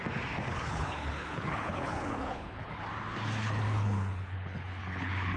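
Cars passing on the road across the bridge: tyre noise swelling and fading, loudest about three and a half seconds in with a low engine hum.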